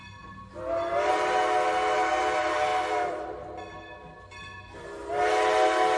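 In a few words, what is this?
train horn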